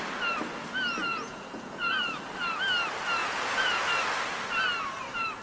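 Small birds chirping in quick, repeated short calls, about three a second, over a steady rushing background noise; the chirps stop shortly before the end.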